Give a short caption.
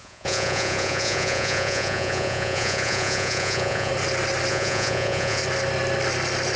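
Small handheld rotary tool running steadily, its sanding drum rasping against a Manchurian walnut carving, louder where it presses harder.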